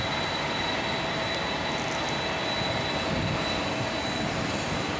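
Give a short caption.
Jet airliner engines running across the airfield: a steady rushing noise with a thin, constant high whine.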